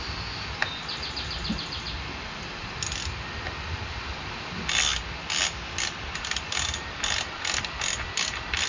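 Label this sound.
ratchet wrench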